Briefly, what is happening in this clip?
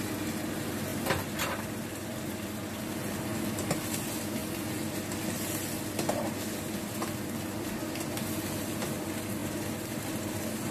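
Green vegetables sizzling as they stir-fry in a frying pan, with a spatula knocking and scraping against the pan a few times, over a steady hum.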